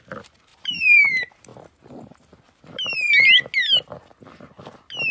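A poisoned dog whining in distress: high-pitched cries that each fall in pitch over about half a second, heard three times, with several overlapping near the middle, and low scuffling noises between them.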